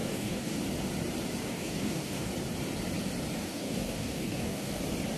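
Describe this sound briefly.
Steady rush of churning water pouring through a weir's sluice gate.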